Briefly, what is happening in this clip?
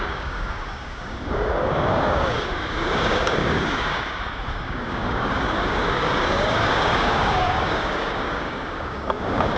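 Airflow of a paraglider in flight buffeting the action camera's microphone: a steady, loud rushing rumble. A faint whistle slowly wavers up and down in pitch through it.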